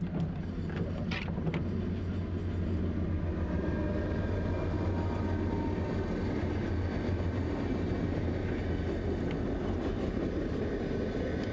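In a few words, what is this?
freight train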